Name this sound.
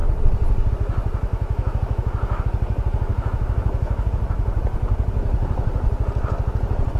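scooter engine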